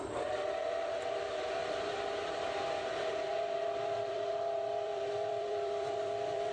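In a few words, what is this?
steam whistle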